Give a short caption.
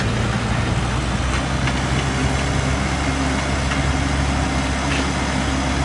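Diesel engine of a backhoe loader running under work.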